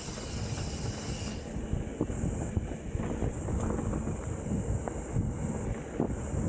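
Mountain bike rolling fast over a dirt singletrack: a steady rumble of tyres on the ground with constant rattling and knocks as the bike bounces over bumps and roots.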